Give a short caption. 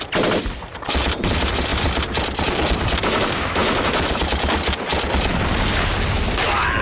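Heavy, sustained battle gunfire: rapid machine-gun bursts mixed with rifle shots.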